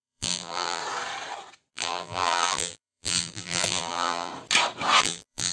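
Fingerboard tricks on a metal desk stapler: sharp clacks of the tail popping and the board landing, the small wheels rolling on the table, and the board scraping along the stapler. The clacks come in several short runs, with a quick cluster of them in the last couple of seconds.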